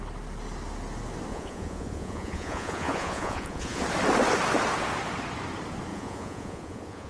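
Ocean waves washing, swelling to a louder surge about halfway through and then fading away.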